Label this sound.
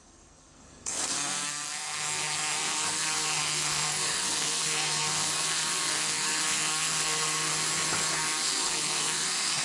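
hand blender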